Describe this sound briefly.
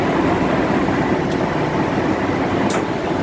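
Steady running noise inside the cab of a diesel locomotive converted to electric traction.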